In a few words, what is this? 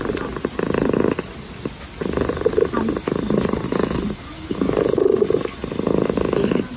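cat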